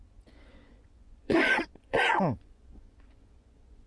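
A man coughs twice, about half a second apart, both loud and short.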